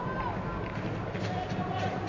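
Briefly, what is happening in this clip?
Football stadium ambience: a steady murmur from a sparse crowd, with faint distant shouts from players on the pitch and a few soft knocks of the ball being kicked.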